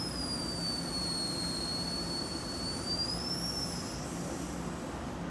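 NJ Transit multilevel commuter train rolling past with a steady rumble. Over it, a high-pitched whine or squeal for about five seconds that sags slightly in pitch, rises again and then stops.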